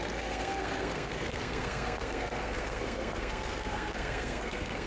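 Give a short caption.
Steady outdoor hiss of a snowy town square during snowfall, with small scattered ticks and faint distant wavering calls.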